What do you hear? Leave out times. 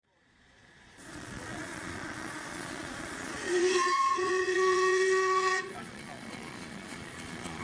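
Live-steam miniature model of the LMS Coronation-class locomotive Duchess of Sutherland.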